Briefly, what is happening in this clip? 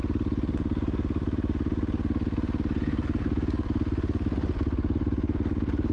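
Dirt bike engine running under way, its revs rising and falling several times as the rider works the throttle.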